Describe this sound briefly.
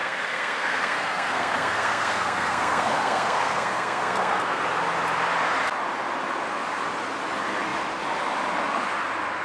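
Street traffic noise: a steady road hum.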